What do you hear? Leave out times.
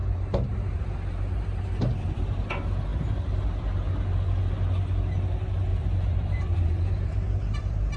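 Heavy diesel construction machinery running steadily.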